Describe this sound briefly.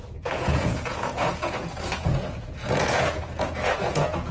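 Latex twisting balloon being handled, knotted and twisted by hand: irregular rubbing and rustling with a few short squeaks.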